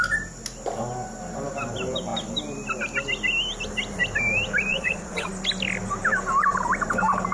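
White-rumped shamas (murai batu) singing: a quick, varied run of short whistled notes and chirps, crowding into a dense, loud flurry near the end. These are caged males singing against a rival shama.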